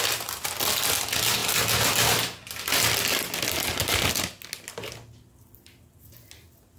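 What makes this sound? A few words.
plastic wrapper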